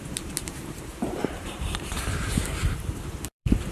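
A Swedish log candle (a log cut in a cross and burning from inside) burning, with faint scattered crackles and pops over a soft steady hiss of flame; the sound drops out for a moment near the end.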